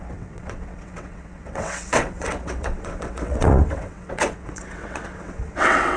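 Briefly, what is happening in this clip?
Wooden bedroom door being handled and pushed shut.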